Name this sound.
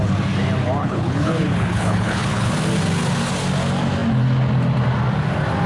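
race car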